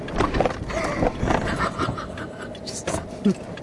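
People laughing in short, broken bursts inside a car, over the low noise of the cabin.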